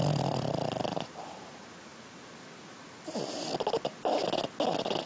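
A chubby Shih Tzu snoring in its sleep, with a fluttering rattle. There are two snores: the first comes at the start and lasts over a second, and the second begins about three seconds in and lasts about two seconds.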